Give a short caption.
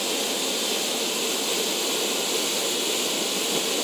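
Black smoke firework hissing steadily as it vents its smoke.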